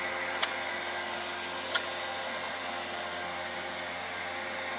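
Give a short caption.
Darjeeling Himalayan Railway B-class steam locomotive standing with steam hissing steadily, a low hum underneath and a few sharp clicks.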